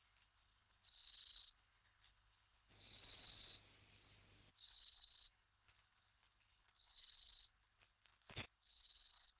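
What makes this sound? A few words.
cricket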